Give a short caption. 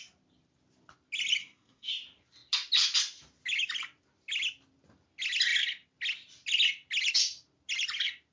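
Budgerigar calls.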